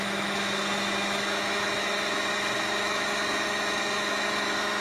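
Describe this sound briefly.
Singer sewing machine's electric motor running at steady high speed with the pedal held down, spinning a bobbin on the top bobbin winder.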